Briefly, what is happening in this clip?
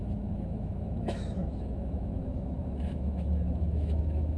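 City bus engine running and road noise heard from inside the passenger cabin while the bus drives.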